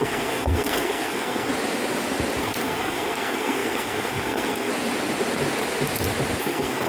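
Light handling noise: a few scattered clicks and knocks, the loudest just under half a second in, with some rustling over a steady background hiss.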